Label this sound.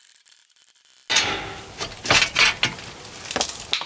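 wheel hub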